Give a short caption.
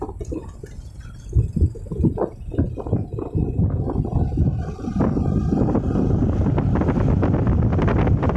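Wind rushing over a handheld phone's microphone while riding along a road.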